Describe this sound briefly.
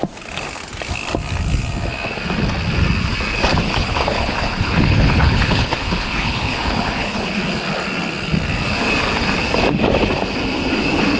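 Santa Cruz Bronson V4 mountain bike descending a dirt trail, heard from a camera on the bike: tyres rolling over dirt with a steady low rushing noise, and rattles and sharp knocks from the bike over bumps.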